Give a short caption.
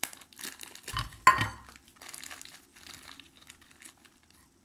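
Plastic zip-lock bag crinkling and rustling in short bursts as it is handled and lifted out of a bowl.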